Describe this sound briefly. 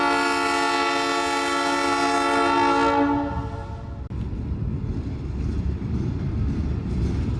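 Multi-chime horn of a Herzog rail and tie train's power car sounding four blasts, long, long, short, long, over the low rumble of its EMD 567 diesel prime mover.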